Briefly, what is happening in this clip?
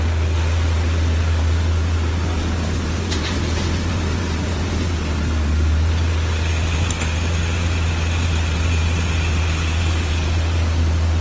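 Diesel engines of a hydraulic excavator and a dump truck running steadily with a deep, even drone while the excavator loads the truck.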